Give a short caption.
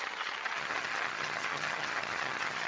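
Audience applauding.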